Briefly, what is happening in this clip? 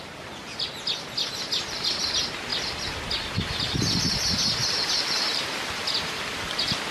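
Baya weavers calling.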